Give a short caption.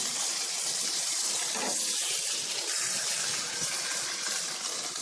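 Chicken sizzling on a hot grill grate, a steady hiss, with a few light clicks as metal tongs turn the pieces.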